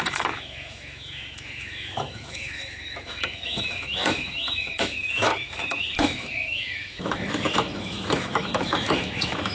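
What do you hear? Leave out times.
Birds chirping and warbling, with scattered sharp clicks and knocks as a plastic windshield washer fluid reservoir is handled and pushed into place in a truck's wheel well.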